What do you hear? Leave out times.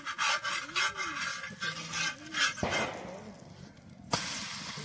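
A steel spatula scrapes and presses a chilka roti on a hot iron tawa in a quick run of scrapes.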